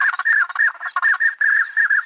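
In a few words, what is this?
duck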